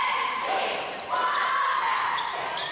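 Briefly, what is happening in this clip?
Youth basketball game in an echoing gymnasium: players and spectators calling out over one another while the ball is passed and dribbled on the court.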